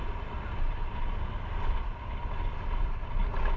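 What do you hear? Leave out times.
Motorcycle on the move: steady engine and road noise with a deep low rumble and a constant high whine.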